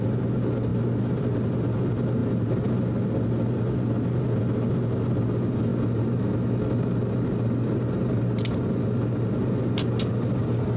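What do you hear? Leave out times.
Steady low hum of a machine motor running in a metalworking shop, constant throughout. A few light clicks sound from metal tools, a handful over the half-minute.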